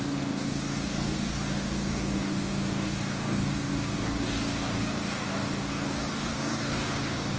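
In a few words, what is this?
steam locomotive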